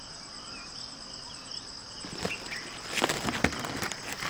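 Insects droning steadily on one high tone, with a few short bird chirps. About halfway through, a run of close rustling and crackling starts and becomes the loudest sound.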